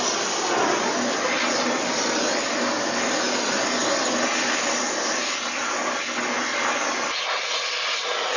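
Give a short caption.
Gas torch flames hissing steadily: a propane torch preheating the bearing hub for brazing.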